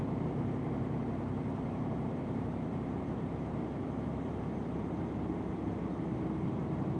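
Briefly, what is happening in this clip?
A semi truck's diesel engine running steadily at highway speed, heard from inside the cab over constant road and tyre noise.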